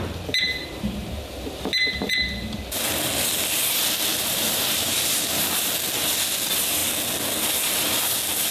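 A microwave beeps three times, once about half a second in and twice a little later. From about two and a half seconds in, egg whites with spinach fry in a nonstick pan with a steady sizzle.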